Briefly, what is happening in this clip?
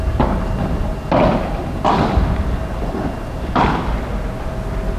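Padel rally: about seven sharp, irregularly spaced knocks as the ball is struck by solid paddles and bounces off the court and glass walls.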